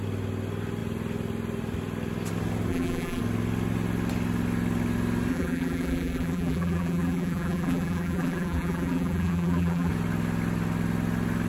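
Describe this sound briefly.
Riding lawn tractor engine running steadily.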